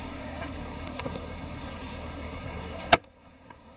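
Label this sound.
track loader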